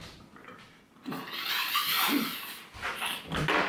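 A man sniffing and snorting through a bleeding nose: one long noisy sniff, then a short, sharp snort near the end.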